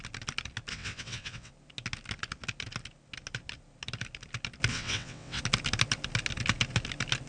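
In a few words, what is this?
keyboard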